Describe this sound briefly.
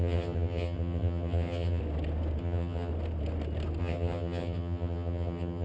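Honda GoldWing GL1500's flat-six engine running steadily as the motorcycle rolls along a gravel track, with stones crunching and rattling under the tyres.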